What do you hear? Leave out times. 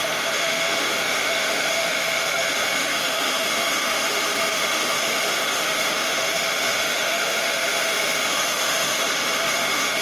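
Handheld craft heat tool running steadily, its fan blowing hot air with an even whir and hiss, drying a freshly painted-over napkin layer.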